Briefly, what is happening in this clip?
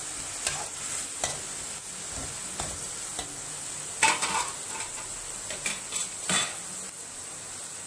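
Chopped tomatoes and onions sizzling in oil in a metal kadai as they sauté, while a metal spatula scrapes and taps against the pan with each stirring stroke. The steady frying hiss is broken by irregular scraping clicks.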